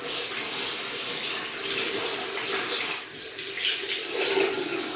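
Tap water running into a bathroom sink while a toothbrush is rinsed under the stream. The level drops briefly a little over three seconds in.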